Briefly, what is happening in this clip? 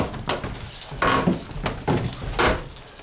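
Footsteps going down a wooden staircase: a string of uneven thumps and knocks on the wooden treads.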